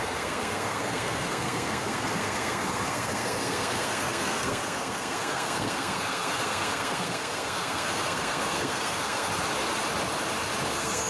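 Passenger train coaches running on the rails: a steady, loud rush of wheel and rail noise with some clatter. A brief high squeal comes near the end.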